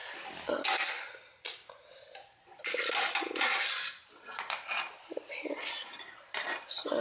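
Loose metal and plastic parts of a disassembled TV clinking and clattering as they are handled, in short irregular bursts with a few sharp clicks.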